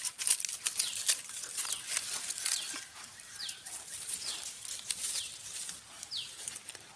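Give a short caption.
Dry leaves and twigs rustling and crackling in irregular bursts as a young macaque forages through leaf litter on the ground.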